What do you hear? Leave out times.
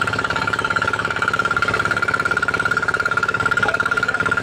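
Small portable diesel engine water pump running steadily under load, a loud drone with a steady high whine over it, drawing water from a tube well.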